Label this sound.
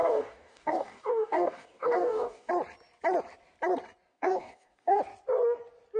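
dog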